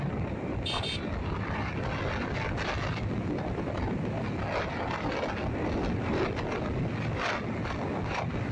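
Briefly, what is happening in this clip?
Wind buffeting the microphone of a TVS Apache RTR 180 motorcycle ridden fast, with the bike's single-cylinder engine running underneath as a steady rush.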